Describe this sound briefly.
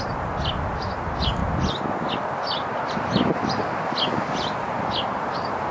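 Small songbirds chirping.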